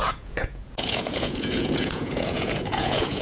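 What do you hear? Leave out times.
Eating sounds of a person biting and chewing, crunchy.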